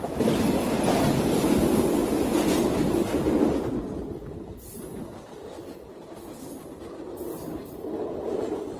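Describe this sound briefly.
Diesel-hauled passenger train running along the track, heard from beside a carriage at an open window: a steady rumble of wheels on rails with wind noise.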